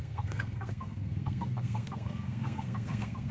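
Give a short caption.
Chickens clucking, many short calls in quick succession, as a flock is chased around its pen, over a steady low rumble.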